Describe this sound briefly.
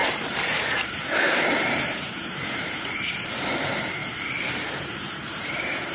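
Night insects chirping in a steady, high-pitched hiss, with fainter, lower chirps coming now and then.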